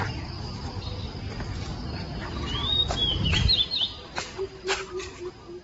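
Low outdoor background noise with a short run of high chirps about two and a half seconds in. Scattered faint clicks follow, and a faint low pulsing tone sets in near the end.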